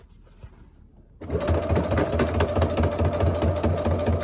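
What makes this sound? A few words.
sewing machine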